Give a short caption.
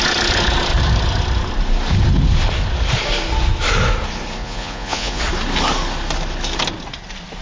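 Chevrolet Sonic's dashboard warning chime while the ignition key is cycled.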